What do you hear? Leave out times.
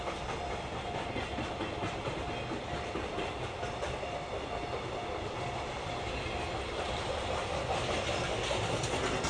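Empty KoKi 50000 container flat wagons rumbling and clattering past over the rail joints of a level crossing. Through it the Japanese level-crossing alarm keeps ringing in a steady repeating tone.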